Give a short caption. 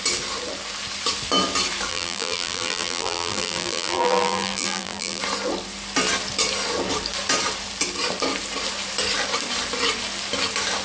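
Sliced onions sizzling in hot oil in a kadhai, stirred and turned with a spatula that scrapes and clicks against the pan again and again. The onions are being fried until they turn reddish-brown.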